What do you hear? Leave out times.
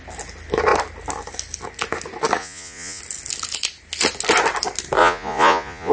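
Cardboard microphone box and its paper and plastic packing being handled and unpacked by hand: irregular crinkling and rustling with scattered light knocks and scrapes.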